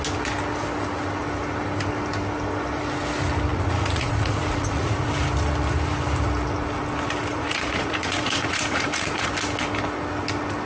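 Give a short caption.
Dry instant millet mix shaken out of a plastic packet into a steel saucepan of water.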